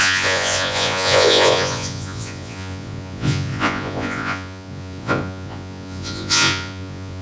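Liquid poured in a stream into a shallow enamel tray, splashing steadily and stopping about one and a half seconds in. A few single drips follow, then a louder splash near the end as the rusty knife blade goes into the vinegar soak.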